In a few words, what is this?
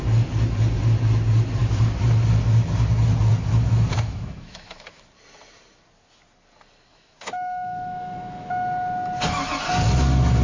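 truck engine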